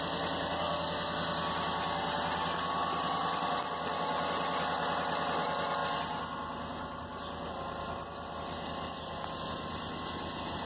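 Jeep 5.7-litre Hemi V8 idling cold, with a rapid, even tick through the running. The owner takes the tick for an exhaust leak at the driver-side exhaust manifold, where one of the upper manifold bolts has broken, and not for the engine itself. The sound drops a little about halfway through.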